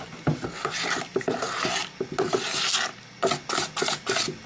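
Metal spoon stirring thin pancake batter in a stainless steel pot, scraping and clicking against the pot's sides and bottom in quick, irregular strokes.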